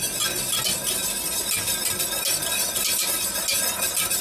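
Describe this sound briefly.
Wire whisk stirring a hot milk mixture in a stainless steel pot, its wires clicking rapidly against the metal.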